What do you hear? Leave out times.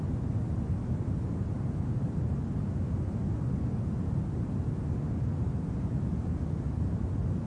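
Steady pink noise: an even, unchanging hiss weighted toward the low end.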